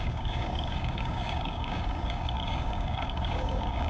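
Citroën Space Scooter rolling along: a steady, even rumble of wheels and ride noise with wind on the microphone.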